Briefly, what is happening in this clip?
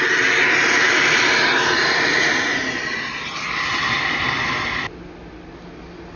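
A cylinder-head flowbench running, with air rushing steadily through the intake port, the valve at 0.600 in. lift, while Dykem is sprayed into the airstream to show the flow pattern.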